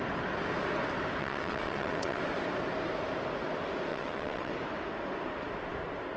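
Jet noise from the four engines of an Airbus A380 airliner on final approach: a steady rushing roar that slowly fades as the airliner moves away toward touchdown.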